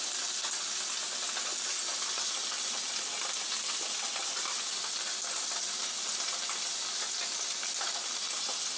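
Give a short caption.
Two slabs of tofu frying in grapeseed oil in a stainless steel pan.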